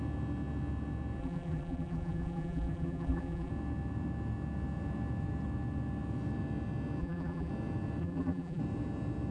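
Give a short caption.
Cabin noise of a Boeing 737-800's CFM56-7B turbofan engines during the climb after takeoff, heard from a seat beside the engine: a loud, steady rumble and rush with several steady high tones over it.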